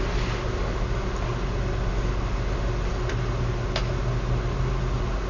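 Steady low mechanical hum with an even hiss over it, broken by a few faint small clicks.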